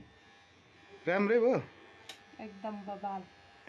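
A woman laughs briefly about a second in, followed by a few quiet spoken words, over a faint steady electrical buzz.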